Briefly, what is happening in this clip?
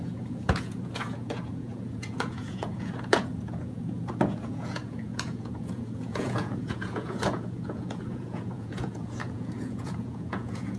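Cardboard toy box and plastic packaging being opened and handled: crinkling, tearing and rustling with scattered clicks and taps as the plastic pieces of a toy cleaning set are worked loose.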